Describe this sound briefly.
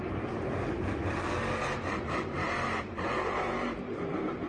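Monster truck's supercharged V8 engine revving hard, its pitch climbing and falling several times.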